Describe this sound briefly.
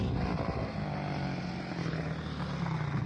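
Small quad bike (ATV) engine running, its pitch settling lower.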